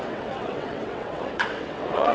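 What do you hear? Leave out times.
Ballpark crowd cheering and applauding a hit, with many voices shouting over the clapping.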